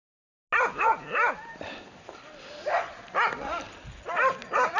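Harnessed sled dogs barking and yipping in short, excited bursts. The barking starts abruptly about a second in and comes in several clusters.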